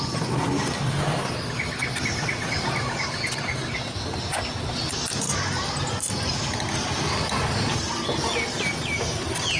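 A few sharp plastic clicks and taps as a boombox's rear panel is unscrewed and lifted off, with small birds chirping: a rapid run of chirps, then a few short falling chirps near the end.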